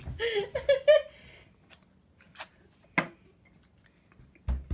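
A man making short strained gagging groans just after swallowing canned octopus juice. They are followed by a couple of faint clicks and, near the end, a few low thumps.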